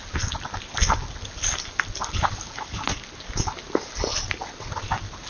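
Bare feet walking over a dirt track strewn with dry leaves, bark and twigs: soft footfalls with crunching and crackling underfoot, and one sharper crack a little over halfway through.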